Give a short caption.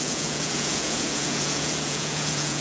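A train running, with a steady rushing hiss over a low steady hum.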